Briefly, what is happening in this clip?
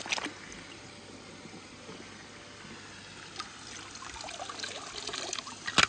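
Steady trickling water.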